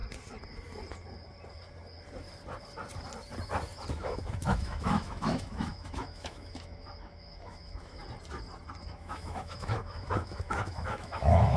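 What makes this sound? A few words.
dog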